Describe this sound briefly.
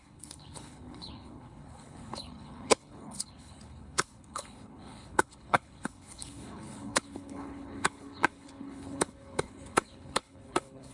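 Hatchet chopping green cherry wood.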